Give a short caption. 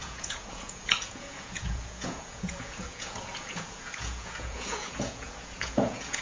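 Eating by hand: irregular small clicks and smacks as fingers mix rice and greens on a stainless steel plate and the eater chews, a few of them sharper than the rest.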